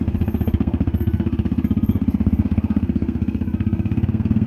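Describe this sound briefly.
Yamaha Wolverine side-by-side's engine working slowly under load.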